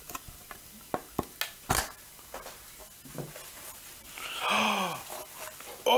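A few sharp clicks and taps as a small cardboard box is opened by hand, the strongest a knock about two seconds in. A short murmur comes around five seconds, then a loud "Oh!" of surprise near the end.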